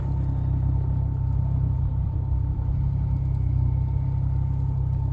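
Boat motor running steadily at low speed, about 5 mph, a constant low drone with a faint thin whine above it.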